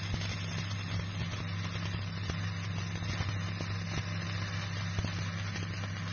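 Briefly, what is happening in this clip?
Stick (shielded metal arc) electrode burning continuously in the root pass of a butt joint: the arc's steady crackling hiss, over a steady low hum.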